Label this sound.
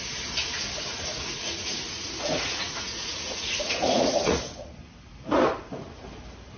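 water tap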